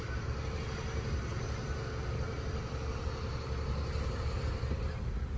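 Truck engine running and road rumble heard inside the driver's cab while driving slowly: a steady low drone with a faint steady hum above it.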